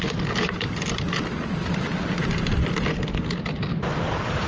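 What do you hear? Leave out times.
Plastic bottle trap full of crabs being handled.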